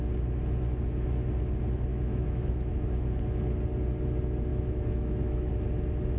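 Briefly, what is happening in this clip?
Tétras ultralight aircraft's engine and propeller running steadily in level cruise, heard from inside the cockpit as a low hum with several unchanging tones.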